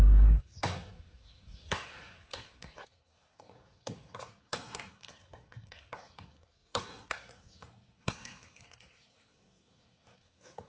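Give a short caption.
Estwing hatchets chopping wood.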